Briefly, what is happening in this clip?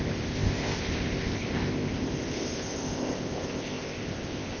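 Ocean surf breaking and washing over a rocky shoreline, a steady rush with repeated hissing surges, with wind buffeting the microphone.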